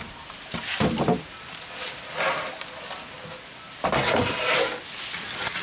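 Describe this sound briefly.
Wooden planks knocking and clattering against one another as they are laid onto a stack of boards.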